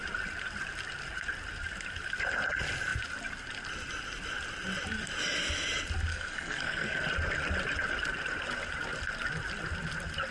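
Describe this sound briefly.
Underwater audio from a diver's camera: a steady muffled hiss with a constant tone.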